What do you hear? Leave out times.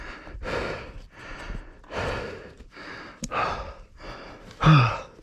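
Mountain biker breathing hard after a descent.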